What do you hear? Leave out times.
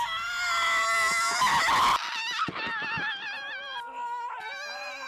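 A person screaming.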